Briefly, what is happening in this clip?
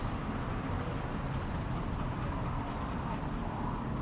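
Steady rumble of car engines and road traffic.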